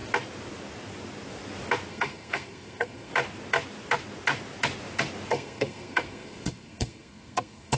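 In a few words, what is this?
hammering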